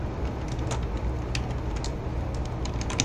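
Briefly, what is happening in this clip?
Computer keyboard typing: scattered single keystrokes.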